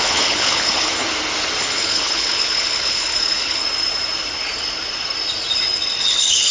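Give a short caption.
GWR Class 150 Sprinter diesel multiple unit approaching and running into the station.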